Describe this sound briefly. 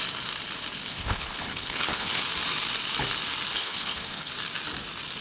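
Food sizzling in a hot frying pan.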